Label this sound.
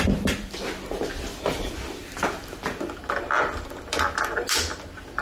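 object handling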